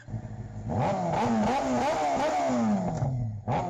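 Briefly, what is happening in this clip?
Yamaha YZF-R6 sportbike's inline-four engine revving hard as the bike pulls away, its pitch rising and falling.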